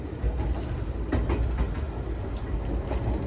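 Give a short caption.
Running sound inside a Nagano Electric Railway 3500 series (ex-Teito Rapid Transit Authority 3000 series) electric commuter car under way: a steady low rumble of wheels on rail with scattered rail-joint clicks.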